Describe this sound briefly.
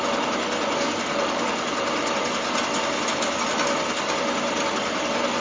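Brake lathe turning a Willys Jeep cast-iron brake drum: the machine runs steadily.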